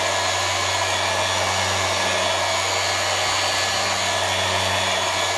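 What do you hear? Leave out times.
Electric random orbital sander running steadily as it buffs wax on a wooden tabletop, a continuous motor hum with the whir of the pad on the wood.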